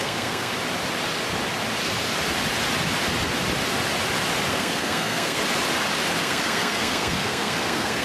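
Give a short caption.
Tropical cyclone winds and heavy rain: a loud, steady rush of wind through trees with driving rain, buffeting the microphone.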